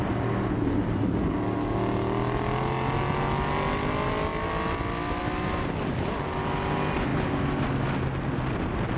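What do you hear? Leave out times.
A 1968 Corvette race car's V8 at full racing speed, heard from the open cockpit with heavy wind noise. The engine note climbs under acceleration, drops off, and climbs again several times.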